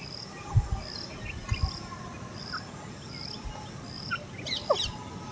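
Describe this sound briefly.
Scattered short chirps and whistles of birds, with a faint, evenly pulsing high note running underneath and several low thumps.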